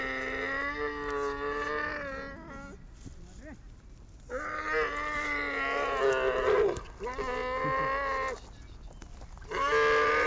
Camels at Pushkar rec. by Sebcatlitter